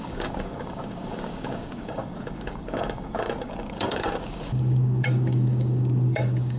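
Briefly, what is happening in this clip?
Pot of water boiling on a camp stove.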